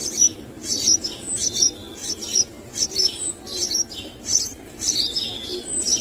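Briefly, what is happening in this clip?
Bulbul nestlings begging for food.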